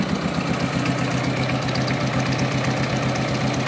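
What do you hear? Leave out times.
VW Polo diesel engine in a Gutbrod 1050 garden tractor running at idle with a fast, even pulse.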